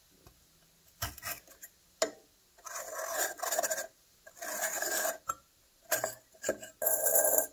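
Threaded brass cap of an antique oil can being unscrewed by hand, metal threads scraping against each other in several short bursts as it is turned, then the pump tube sliding out of the neck.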